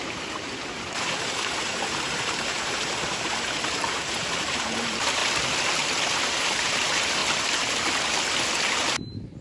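Water from a small garden cascade running and splashing steadily over stones into a pond. It gets louder about a second in and cuts off suddenly near the end.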